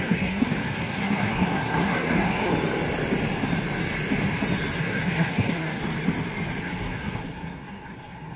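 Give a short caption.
EP20 dual-system electric locomotive and its passenger coaches passing at speed.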